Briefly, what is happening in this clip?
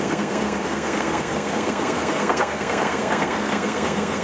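Narrow-gauge diesel locomotive under way, heard from aboard: its engine runs steadily over the noise of the wheels on the track.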